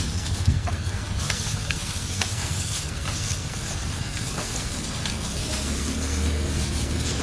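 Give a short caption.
A plastic-gloved hand mixing a potato chaat filling in a steel plate.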